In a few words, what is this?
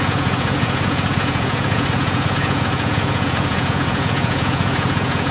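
truck engine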